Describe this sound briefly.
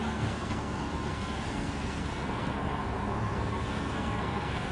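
Steady running noise heard from inside a moving car on a wet road: tyre hiss and engine.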